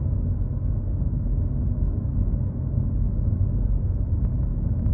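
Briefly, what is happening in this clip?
Steady low rumble of road and tyre noise heard inside the cabin of a car driving at speed.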